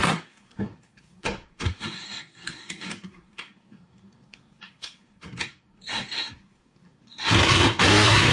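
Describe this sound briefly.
Hose clamps being tightened around a roof crossbar with a cordless driver: scattered clicks and knocks as it is handled, short runs of a faint whir.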